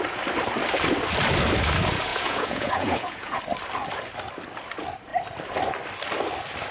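Shar-pei dog splashing through shallow pond water, loudest about a half to one and a half seconds in, with short, repeated animal calls through the second half.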